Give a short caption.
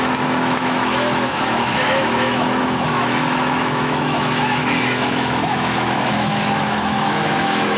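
A car engine held at high, fairly steady revs during a long burnout, with the rear tyres spinning and squealing on the tarmac.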